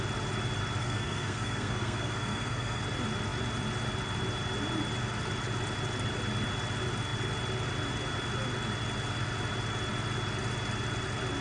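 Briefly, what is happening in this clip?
Aquarium air pump running with a steady low hum and a thin, constant high whine, feeding an air stone bubbling in the tank.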